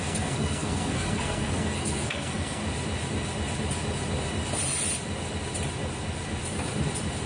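HSYX-450X2 automatic bag-on-roll making machine running, a steady mechanical din with scattered clicks from its working mechanism. There is a short hiss about five seconds in.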